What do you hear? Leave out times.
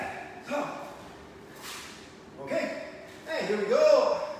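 A karateka's short, forceful voiced exhalations, one with each technique, about seven of them.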